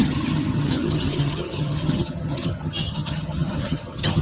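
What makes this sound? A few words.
engine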